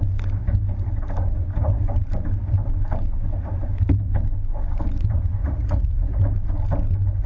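Outrigger canoe paddled at race pace: the crew's paddles splash into the water in a steady rhythm as the hull rushes along, over a heavy wind rumble on the microphone.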